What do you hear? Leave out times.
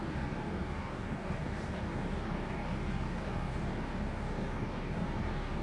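Inside the cabin of a 1992 Neoplan AN340/3 bus underway: its Detroit Diesel Series 60 inline-six diesel runs steadily under the rumble of tyres and road noise.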